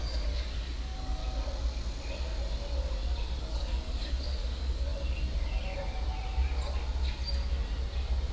招寶宮, Su'ao Township 岳明里 - In the temple plaza
In the temple plaza, Hot weather, Traffic Sound, Birdsong sound, Small village
Yilan County, Suao Township, 28 July 2014